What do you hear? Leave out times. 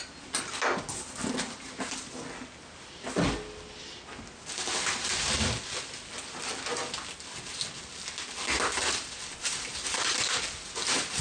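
Small metal tools clinking inside a plastic bag, with a few sharp clinks early on and light plastic rustling.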